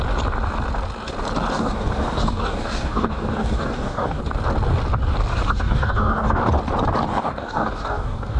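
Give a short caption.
Mountain bike descending a rough trail at speed: wind rushing over the microphone with a steady low rumble from the tyres, and the bike rattling and knocking over rocks and roots.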